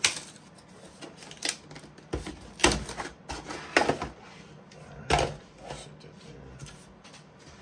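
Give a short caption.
Packaging and parts of a boxed RC truck being handled: a series of irregular sharp knocks and clicks as items are picked up and set down.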